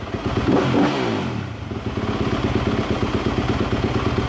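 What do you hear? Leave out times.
2015 Yamaha YZ250F's single-cylinder four-stroke engine idling warm.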